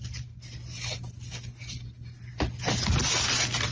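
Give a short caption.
Crepe paper rustling and crinkling in irregular strokes as a strip is stretched and wrapped around a paper flower's wire stem.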